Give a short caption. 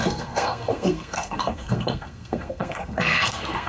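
A person eating a piece of fruit.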